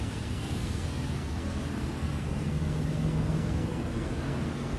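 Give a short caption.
Small waves lapping and splashing against a stone seawall, with wind rumbling on the microphone.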